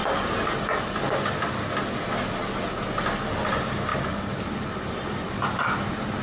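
Ground masala paste sizzling in hot oil with frying onions in a pressure cooker, a steady hiss, while a spatula stirs it and scrapes the pan a few times.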